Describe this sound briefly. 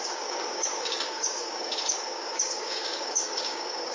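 Tropical forest ambience.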